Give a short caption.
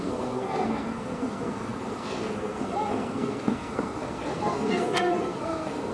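Indistinct murmur of voices in a large hall over a steady high hum.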